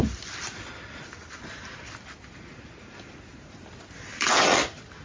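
Linen fabric torn by hand: one short, loud ripping sound about four and a half seconds in, after a soft knock near the start. The tear does not go where it was meant to, so the fabric will be cut instead.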